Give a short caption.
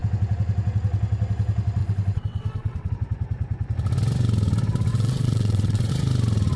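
Royal Enfield Classic 350's single-cylinder engine idling with a steady beat on its first start after an engine rebuild.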